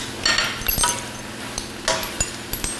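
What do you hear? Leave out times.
Kitchen utensils clinking and tapping lightly, about eight separate clicks scattered through.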